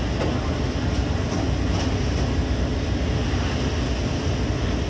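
Steady low rumble of a towing fishing vessel's engine, mixed with the rush of wind and rough seas.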